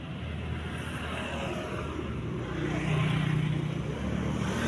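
Road traffic: vehicles passing on the street, the rushing sound swelling and fading a few times, loudest near the end.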